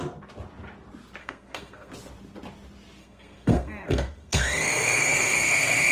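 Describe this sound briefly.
A few light clicks and two sharp knocks as the parts of a Ninja food chopper are handled on the counter.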